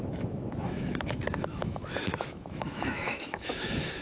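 A run of irregular sharp clicks and taps over a steady hiss, from a handheld camera being moved and handled.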